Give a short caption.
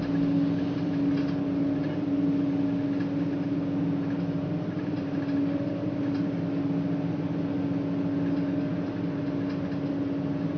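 Hitachi EX8000-6 mining shovel's diesel engines and hydraulics running under load as it digs, a dense, steady machine noise.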